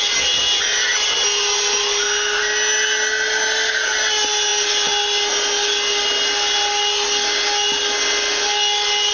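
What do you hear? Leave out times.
AGARO Extreme handheld wet-and-dry car vacuum cleaner running at full speed, its motor giving a steady whine over the rush of air, as it sucks dirt off a car floor mat.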